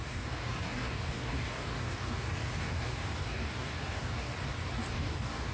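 Wind buffeting the microphone: a steady, jagged low rumble, with a couple of faint clicks near the start.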